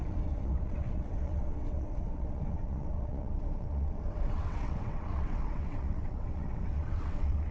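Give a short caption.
Steady low road rumble and engine hum of a vehicle driving along a two-lane road, with several short whooshes as oncoming vehicles pass.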